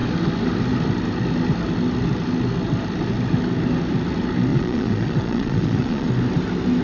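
Boat outboard motor running steadily at an even low speed.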